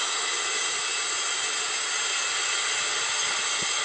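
Water running steadily from an outdoor shower tap into a plastic Scrubba wash bag as it is filled for hand-washing laundry, a continuous hiss.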